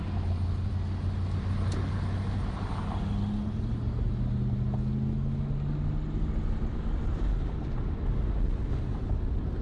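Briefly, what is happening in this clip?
The 5.7-litre LS1 V8 of a 1999 Pontiac Trans Am WS6 pulling under acceleration with its automatic gearbox, heard from the cabin with road noise.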